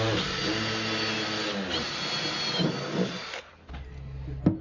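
Cordless drill running under load as it drills into a snowmobile's metal tunnel panel, its steady motor note dipping twice as the bit bites, then stopping about three and a half seconds in. A sharp click follows near the end.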